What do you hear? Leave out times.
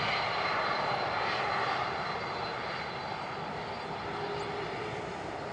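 A twin-engine ATR turboprop airliner's engines and propellers running as it taxis.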